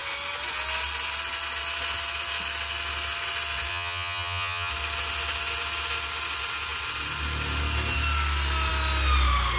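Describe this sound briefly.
Einhell corded variable-speed drill in a Wolfcraft drill stand starting with a whine, running briefly and spinning down. After a pause it starts again and runs steadily at high speed, its pitch dipping a few times.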